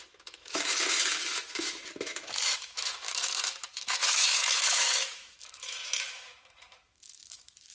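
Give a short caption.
Small plastic sequin confetti and beads poured into a glass dish of slime.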